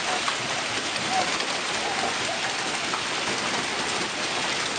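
Hailstones pelting pavement and other hard surfaces in a dense, steady hiss of impacts, dotted with many sharp ticks.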